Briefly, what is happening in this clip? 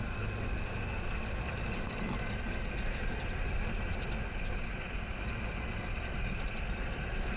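Open off-road buggy's engine running steadily while driving over a dirt trail, heard from the driver's seat.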